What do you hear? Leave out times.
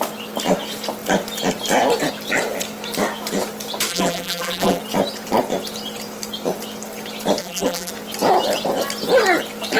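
Mini piglets grunting in short, irregular bursts while crunching pellet feed from a bowl.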